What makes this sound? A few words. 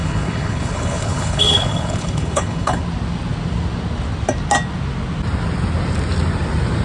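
traffic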